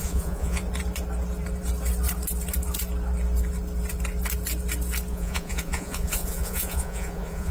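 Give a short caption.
A prairie dog chewing fresh bamboo leaves: quick, irregular crisp clicks and crunches, over a steady low hum.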